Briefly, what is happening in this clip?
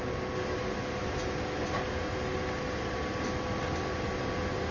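A moving train heard from inside.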